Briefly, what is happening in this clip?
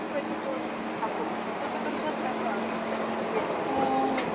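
Steady hum inside a metro train carriage standing at the platform with its doors open, under the chatter of passengers getting on.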